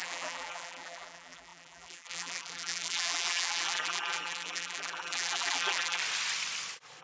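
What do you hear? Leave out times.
Small waves washing onto a shell-strewn beach in slow swells, with wind on the microphone.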